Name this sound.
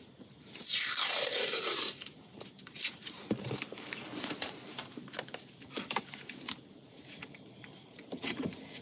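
tape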